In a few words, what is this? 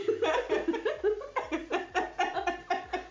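laughter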